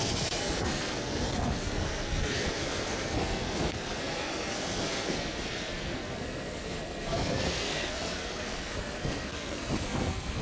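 Heavy storm surf crashing and churning on rocks below, a steady rushing roar, with strong wind buffeting the microphone. The roar swells near the start and again about seven seconds in.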